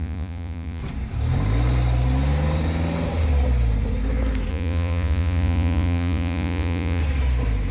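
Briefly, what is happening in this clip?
Maruti Gypsy's engine heard from inside the cab while crawling along a muddy off-road track. The engine note rises and falls through the gears.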